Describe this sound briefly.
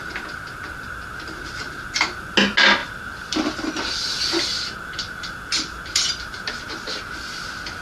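Wire spokes and nipples clicking and clinking against the hub and a carbon fibre track rim as a bicycle wheel is laced by hand.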